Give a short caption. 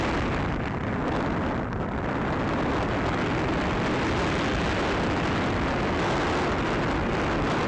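Radio-controlled SU-25 model jet in flight, heard from a camera in its canopy.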